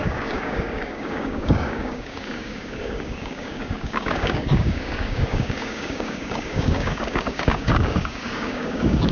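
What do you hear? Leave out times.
Wind buffeting the action camera's microphone as a mountain bike rolls fast down a dirt singletrack, with tyre rumble and the odd knock from the bike.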